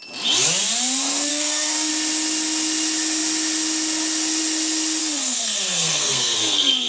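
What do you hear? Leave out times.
Electrolux Ergorapido Lithium 18 V vacuum's fan motor.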